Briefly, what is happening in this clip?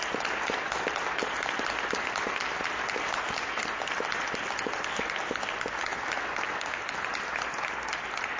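Audience applauding.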